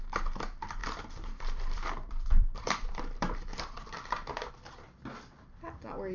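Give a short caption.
Foil hockey card packs being torn open by hand, a dense run of crackling tears and crinkles as the wrappers are ripped and pulled off the cards.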